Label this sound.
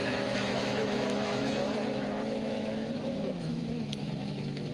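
race car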